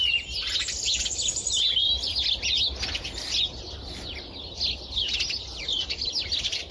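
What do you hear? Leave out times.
A mix of small garden birds (tits, house sparrows and finches) chattering and chirping together, many short high calls overlapping without a break, in louder flurries now and then.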